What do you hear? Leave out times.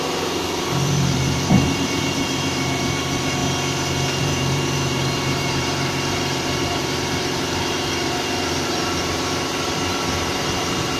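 Flatbed recovery truck's engine and hydraulic bed mechanism running steadily as the car is hauled up and the tilted bed is brought level.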